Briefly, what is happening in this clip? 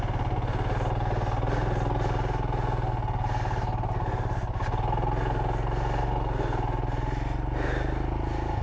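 Motorcycle engine running steadily under way, working through loose sand. Its pitch shifts a little now and then.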